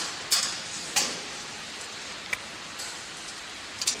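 Sharp, irregular metallic knocks and clanks from a sheet-metal bucket-elevator side panel as it is lifted and fitted against the frame, about five to six in all, over steady background noise.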